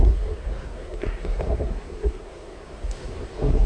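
A sudden low thump at the start, followed by uneven low rumbling with a few faint knocks, and another low rumble near the end.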